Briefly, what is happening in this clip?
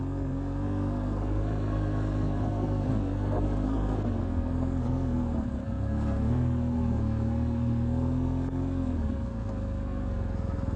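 BMW R1200GS flat-twin boxer engine pulling at low revs over rough ground, its pitch rising and falling with throttle.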